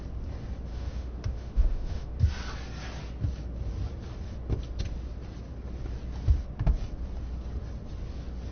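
Hands kneading soft flour-tortilla dough on a countertop: the dough rubbing and pressing against the surface with soft, irregular thuds, and a louder scraping rub about two seconds in.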